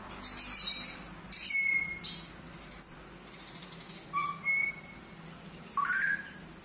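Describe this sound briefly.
African grey parrot making a run of short sounds with pauses between: whistles that slide in pitch, mostly downward, a few quick clicks, and harsh squawks.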